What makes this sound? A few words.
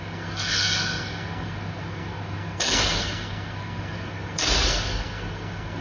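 barbell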